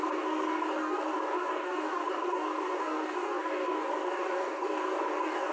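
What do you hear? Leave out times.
JCB backhoe loader's diesel engine running steadily under load while the front bucket digs into soil and lifts it, with a light rattle of the machine.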